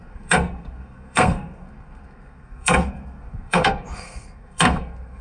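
A hammer striking the end of the old steering stabilizer shock's mounting stud, about six sharp metal blows at uneven spacing, to drive the stuck stud out through the tie rod.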